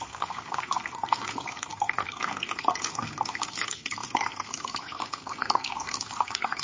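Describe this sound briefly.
A toy washing machine draining: a thin, steady stream of water trickling from its drain hose and splashing into a plastic jug.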